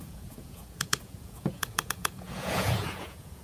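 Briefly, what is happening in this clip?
Keypad buttons of an Alcatel 10.10 mobile phone clicking as they are pressed: about a dozen quiet, sharp clicks, often in quick pairs.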